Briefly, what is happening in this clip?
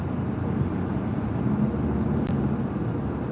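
Steady road and engine noise inside a moving car's cabin, with a constant low hum.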